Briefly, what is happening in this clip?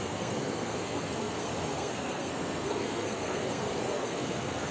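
Loud, steady rush of a fast whitewater mountain river tumbling over boulders.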